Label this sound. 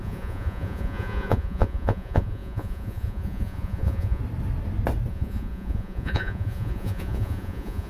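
meat cleaver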